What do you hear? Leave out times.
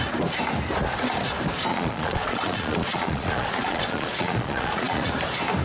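Automatic face-mask production machine clattering as it runs, a rapid, uneven stream of mechanical clicks and knocks.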